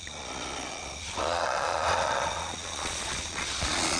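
A person's heavy, forceful breathing: a long, loud exhale starting about a second in, and another near the end, over a low steady hum.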